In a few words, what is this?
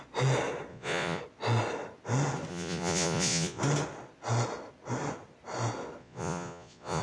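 breathing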